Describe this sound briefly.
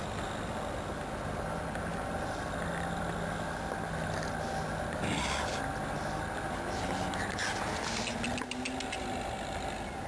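Steady engine hum, like a motor vehicle idling, with a few scattered clicks and knocks.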